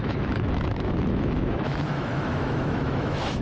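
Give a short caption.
Freefall wind rushing over the skydiver's camera microphone, loud and steady throughout.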